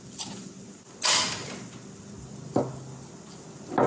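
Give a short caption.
Light clicks and taps of Miss Dior solid perfume stick cases and their silver caps being handled, pulled apart and set down on the table.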